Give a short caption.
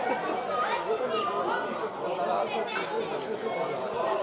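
Indistinct chatter of several voices talking and calling over one another.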